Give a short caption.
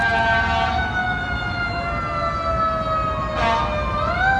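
Sirens of approaching emergency vehicles wailing in slow rising and falling sweeps, growing louder as they draw nearer.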